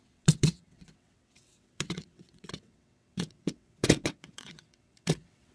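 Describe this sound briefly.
Battery-powered Trackmaster Thomas motor chassis whirring as its gears and blue plastic wheels spin free in the hand.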